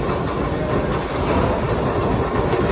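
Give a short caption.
Steady rumble of running heavy machinery.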